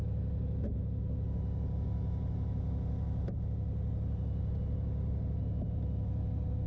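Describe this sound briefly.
A vehicle engine running steadily at a constant speed, a loud, even hum that holds unchanged throughout.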